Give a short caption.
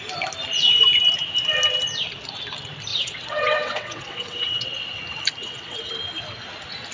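Birds calling: many short, quick falling chirps and a few held high whistles, overlapping.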